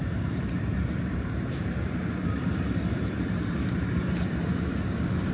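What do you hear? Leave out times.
Steady low engine rumble of vehicles.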